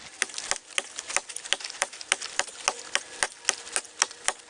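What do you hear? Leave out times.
A Hardcore Hammers hatchet chopping into the base of a small standing tree.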